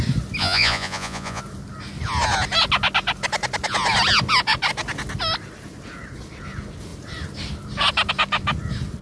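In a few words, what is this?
nestling birds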